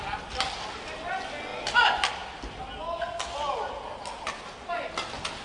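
Badminton rally: a series of sharp, crisp racket strikes on the shuttlecock and footfalls on the court, with short squeaking glides from shoes, ringing in a large hall.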